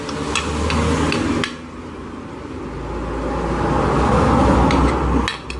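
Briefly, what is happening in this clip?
Light metal clinks and taps from handling pressure-cooker parts.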